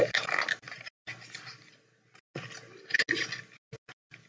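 Small eyeshadow palette's packaging being handled and pried open by hand: scattered clicks and crinkles, loudest just after the start and in a second cluster around three seconds in.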